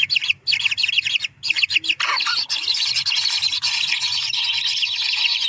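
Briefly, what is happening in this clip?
Kingfisher nestlings begging in their nest burrow: a loud, dense, rapid chatter of high calls.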